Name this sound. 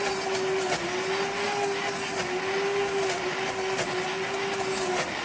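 blender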